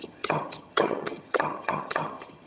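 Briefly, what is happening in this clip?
Short clicking glugs as milk is poured from a glass bottle into a glass bowl.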